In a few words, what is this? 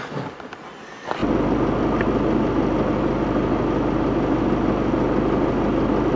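car engine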